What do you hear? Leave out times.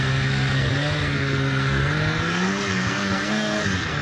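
Polaris RMK 800 snowmobile's two-stroke twin engine running under throttle, its revs rising and falling over and over as the sled is ridden through snow.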